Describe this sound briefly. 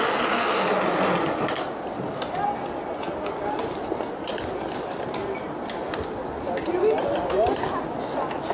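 Zip-line trolley whirring along a steel cable as a rider passes.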